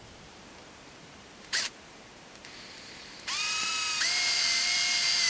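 Cordless drill spinning a center drill bit against a broken exhaust stud to spot a starting point. It starts a little past halfway through with a whine that jumps up in pitch in steps, after a short click about one and a half seconds in.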